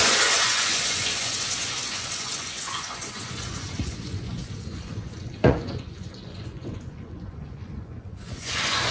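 Hot tadka of oil, mustard seeds, cumin, red chilli, hing and curry leaves sizzling as it hits the liquid buttermilk rasam, the hiss dying away over about five seconds. A single knock about five and a half seconds in, then a second sizzle near the end as rasam is ladled into the hot tadka pan.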